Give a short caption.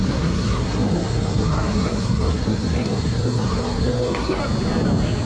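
Scattered, faint players' voices and calls across the field.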